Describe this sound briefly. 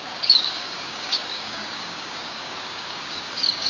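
Outdoor ambience: a steady faint high insect drone with several short bird chirps, a few of them in quick clusters.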